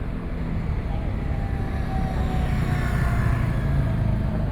Zhuwei, New Taipei City - walking in the Street
Traffic Noise, Garbage truck arrived at the sound, People walking in the street, Various businesses voices, Binaural recordings, Sony PCM D50 + Soundman OKM II
26 October 2013, 19:20